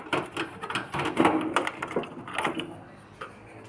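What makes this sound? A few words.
computer case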